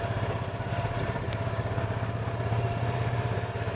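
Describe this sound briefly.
Golf cart running along a cart path.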